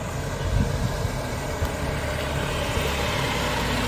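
Mini Cooper's engine and tyres rolling slowly as the car approaches, a steady low rumble growing slightly louder, with a couple of brief low surges in the first two seconds.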